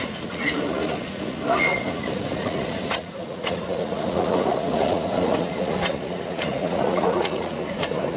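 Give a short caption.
English Electric electric multiple unit Dm 27 passing close on jointed track.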